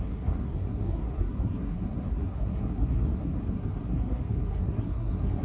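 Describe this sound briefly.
Steady engine and road rumble inside a truck's cab cruising on the highway.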